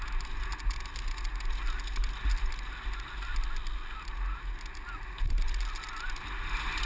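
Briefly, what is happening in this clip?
Mountain bike being ridden, heard from a camera mounted on the bike: wind buffeting and a low rumble, with tyres on dirt and gravel and rattling of the bike.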